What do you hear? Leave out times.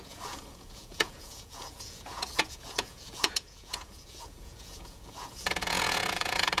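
Record changer of a 1976 Magnavox console stereo being handled: a string of sharp clicks.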